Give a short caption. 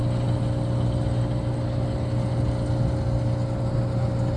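A steady, low electric motor hum with a faint higher tone over it and a light hiss, unchanging throughout.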